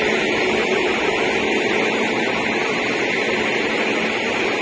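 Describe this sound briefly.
Air horn of an approaching Indian Railways WAP-7 electric locomotive, sounding two single-pitched blasts over a steady train rumble.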